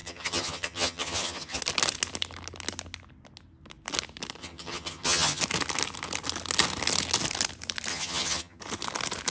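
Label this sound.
plastic bag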